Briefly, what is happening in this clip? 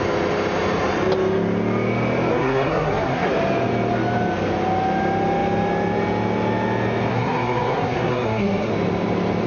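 Bugatti Veyron's quad-turbo W16 engine heard from inside the cabin while it is driven hard on a track, with road and wind noise. Its pitch climbs and drops back several times as it accelerates and changes gear.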